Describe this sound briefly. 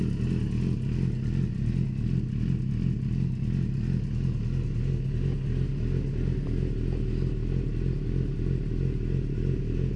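Suzuki GSX-R600 K7's inline-four engine idling steadily, just started after an oil and filter change so the fresh oil circulates.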